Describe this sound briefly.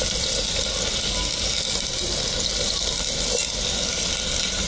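Chicken and potato pieces sizzling in oil in a clay pot over a wood fire, stirred with a metal spatula.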